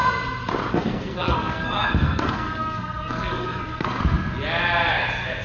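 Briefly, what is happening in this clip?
Tennis balls struck by rackets and bouncing on an indoor hard court.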